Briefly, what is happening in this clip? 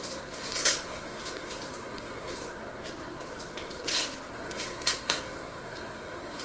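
Dry onion skins crackling and rustling as they are peeled off with a small knife, in short scattered bursts.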